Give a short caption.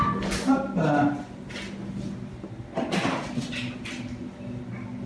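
Indoor room tone: a steady low hum.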